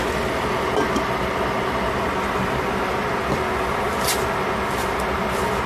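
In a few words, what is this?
pot lid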